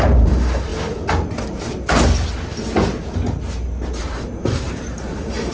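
Luggage being carried in and set down on a hard floor in a small room: two loud thumps about two seconds apart, the first the loudest, with a few lighter knocks between and after.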